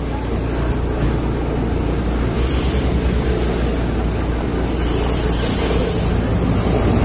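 On-board running noise of a Lisbon Remodelado tram moving along street track: a steady low rumble of wheels on rails, with two short bursts of hiss, about three seconds in and again around five to six seconds in.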